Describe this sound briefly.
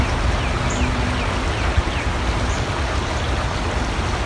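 Steady rush of flowing creek water, even and unbroken throughout.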